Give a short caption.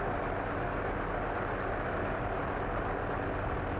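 Helicopter engine and rotor noise heard from aboard: a steady drone with several low, even tones under a dense rushing noise.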